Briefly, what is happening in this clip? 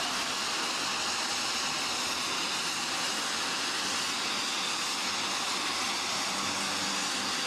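Cold-fog geyser effect jetting out clouds of white fog with a loud, steady hiss.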